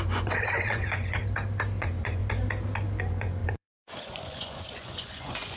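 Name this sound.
clicks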